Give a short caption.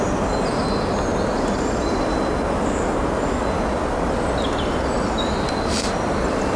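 Small birds chirping now and then over a steady outdoor hiss.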